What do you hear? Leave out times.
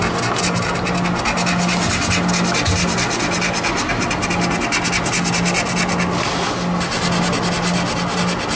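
Felt-tip marker scratching back and forth on coloring-book paper in rapid shading strokes.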